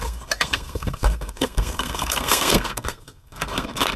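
Funko Pop cardboard box being opened by hand: a run of small clicks and scrapes, with a denser burst of plastic rustling about two seconds in as the vinyl figure, wrapped in a clear plastic bag, is drawn out.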